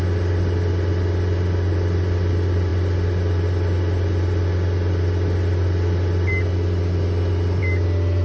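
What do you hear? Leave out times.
John Deere 331G compact track loader's diesel engine running at a steady speed during hydraulic calibration, heard from the cab.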